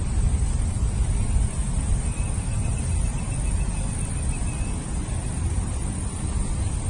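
Wind buffeting a phone's microphone: a steady low rumble with a faint hiss above it.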